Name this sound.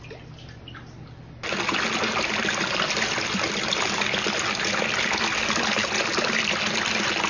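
water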